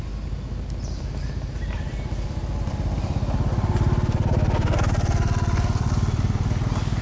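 A motor vehicle engine passing by, growing louder to a peak about four and a half seconds in and then fading away.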